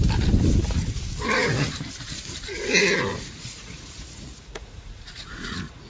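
A warthog squeals in distress, short pitched cries about a second and a half and three seconds in, with a weaker one near the end, as a lion holds it down by the head. Low growling and rumbling sit under the first second.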